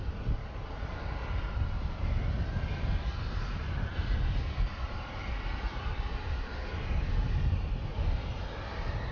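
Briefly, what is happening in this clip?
Aircraft engine running: a steady heavy rumble with a wavering hiss above it.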